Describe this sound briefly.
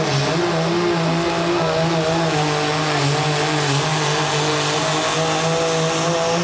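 Dodge Ram pickup's Cummins turbo-diesel at full throttle dragging a pulling sled.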